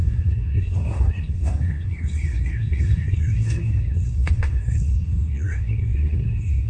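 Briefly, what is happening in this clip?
Several songbirds singing, with repeated chirps and quick trilled phrases, over a steady low rumble.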